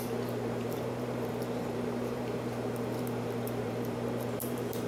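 A few faint sharp clicks of a carbon-steel Peterson Gem hook pick working in the keyway of a Master Lock 930 pin-tumbler padlock, probing for binding pins, one just after the start and one near the end, over a steady low electrical hum.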